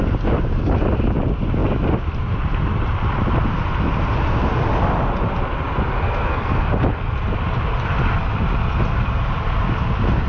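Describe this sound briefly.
Wind rushing over the microphone of an electric scooter in motion.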